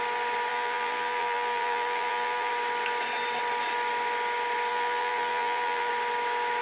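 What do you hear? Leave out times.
Microwave oven running with a steady electrical hum.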